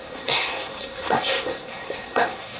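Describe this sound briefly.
Eating sounds: fingers mixing biryani rice on steel plates and chewing.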